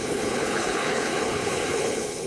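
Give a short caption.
Steady, loud hiss of pressurized spray jetting from a metal wand nozzle pushed through a hole into a car taillight.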